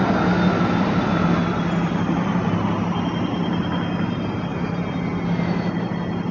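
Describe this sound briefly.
2020 New Flyer XDE60 articulated hybrid bus, Cummins L9 diesel with BAE hybrid drive, driving away, its engine and tyre noise fading as it goes.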